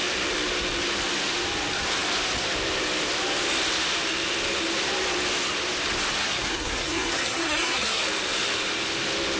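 Car engines running at steady, high revs as several cars drive around the vertical wall of a well-of-death pit: a loud, continuous engine noise with no let-up.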